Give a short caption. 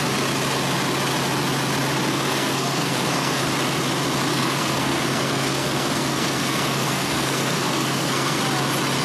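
Helicopter in flight heard from inside the cabin: the loud, steady drone of engine and rotor with a constant low hum underneath.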